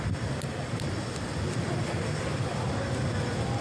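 Steady, even background hiss with no pitch, with two faint clicks about half a second and a second in.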